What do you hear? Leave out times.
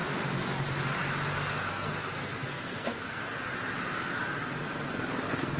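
A motor vehicle engine running close by.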